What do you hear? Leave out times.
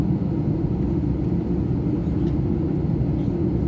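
Steady low drone inside a jet airliner's cabin as its engines run at ground idle before departure.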